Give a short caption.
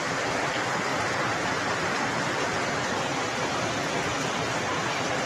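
Heavy rain falling steadily onto a flooded yard's standing water and leafy trees: a dense, even hiss of rain with scattered drop splashes.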